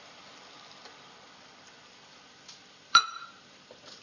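Mushrooms, garlic and Marsala wine sizzling faintly in a cast-iron skillet. About three seconds in, a single sharp metallic clink with a brief ring.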